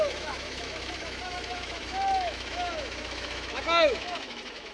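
Men's short shouted calls, each rising and falling in pitch, the loudest a little before the end, over a steady hiss and a low hum that cuts out near the end.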